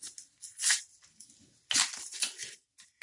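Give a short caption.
PTFE thread-seal (Teflon) tape being pulled off the roll and wrapped around a copper water pipe stub, in short irregular bursts of rustling and tearing noise.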